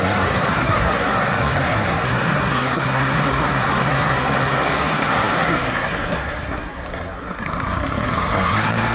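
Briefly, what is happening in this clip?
Kubota tractor's diesel engine running under load as it pulls a rotary tiller through flooded paddy mud.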